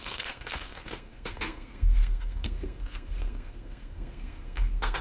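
Pokémon trading-card booster packs and cards handled on a table: a run of light crinkles of foil wrapper and quick card flicks and clicks. A low rumble sets in about one and a half seconds in.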